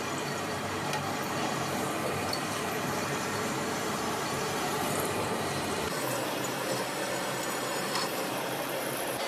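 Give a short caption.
Pedestal drill presses running, a twist drill bit cutting into steel with coolant trickling onto it. The sound is steady but changes abruptly several times.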